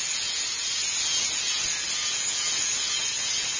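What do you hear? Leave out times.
Handheld angle grinder cutting into a steel motorcycle exhaust pipe.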